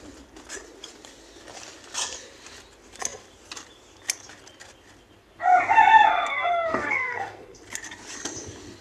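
A rooster crows once, about two seconds long, starting just past the middle; before it, faint rustling and snapping of chayote vine leaves as a hand pushes through them.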